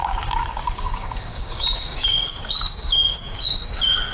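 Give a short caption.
Liquid poured in a thin stream into a mug, its tone rising slowly as the mug fills. Birds sing behind it.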